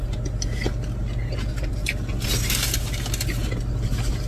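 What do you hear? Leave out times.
Steady low hum inside a parked car's cabin.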